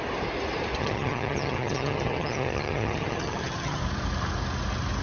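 Steady low running rumble of a vehicle in motion. About three seconds in, a steady low hum joins it.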